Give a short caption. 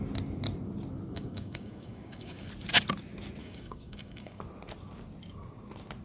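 Small plastic and metal spinning-top parts handled and clicked together by hand: irregular sharp clicks and snaps with light rattling, a few louder snaps standing out.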